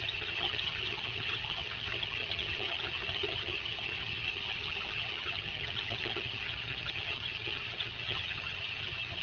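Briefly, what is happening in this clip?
Steady hissing, rushing background noise with a faint low hum and a few small ticks.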